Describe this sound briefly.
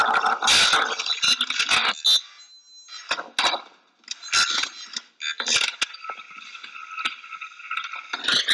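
A video's soundtrack playing through a phone's small speaker, with little bass: a steady high ringing tone under irregular sharp knocks and clatters.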